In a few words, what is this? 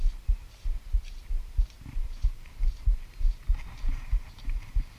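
camera handling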